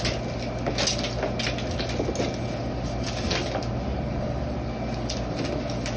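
Scattered light taps and rustles as plastic boxes with paper-strip curtains are picked up and set down on carpet, over a steady low room hum.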